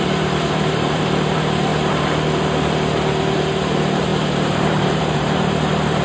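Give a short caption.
Motor launch engine running steadily at an even pitch, with a rushing noise around it.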